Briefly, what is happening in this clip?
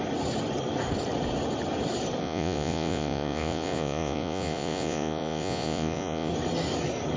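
Handheld butane torch burning with a steady hiss, heating the banger of a glass dab rig for a dab.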